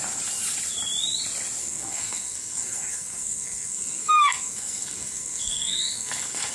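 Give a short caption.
Animal calls in near silence.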